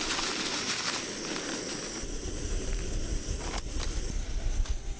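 Canister gas stove burning under a pot with a steady roaring hiss. From about two seconds in, wind buffets the microphone with a heavy, uneven low rumble, and there are a couple of faint clicks near the end.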